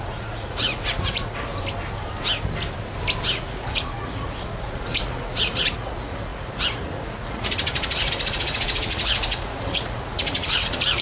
Επαρ.Οδ. Φιλώτας - Άρνισσα, Αντίγονος 530 70, Ελλάδα - Birds
Record by: Alexandros Hadjitimotheou